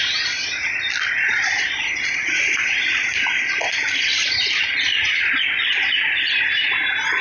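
Birds chirping and calling against a steady high background hiss, with a few faint clicks.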